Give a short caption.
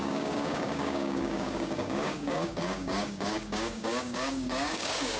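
Drag-racing cars launching off the line and accelerating down the strip, their engines revving up in rising sweeps through the gears, with tyres squealing.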